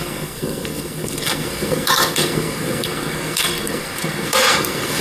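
Freshly boiled fettuccine sizzling in a hot frying pan of chicken and peppers, with the excess cooking water flaring up in a few short hisses.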